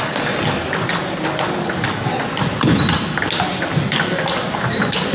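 Table tennis rally: the ball clicks off the rackets and the table over and over, with a loud thud about two and a half seconds in and a couple of short high squeaks.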